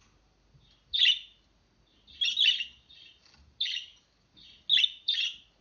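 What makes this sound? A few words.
budgerigar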